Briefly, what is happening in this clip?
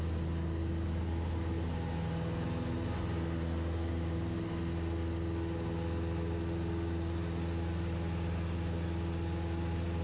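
Cessna 172's engine and propeller at full takeoff power, a loud steady drone heard from inside the cockpit through the takeoff roll and lift-off.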